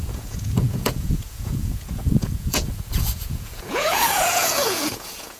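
Footsteps on snow, thudding about once a second, with two sharp clicks, the second the loudest. Near the end comes a short sound that rises and then falls in pitch, lasting about a second.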